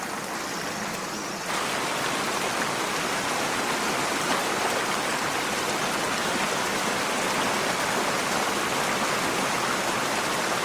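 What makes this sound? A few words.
rushing water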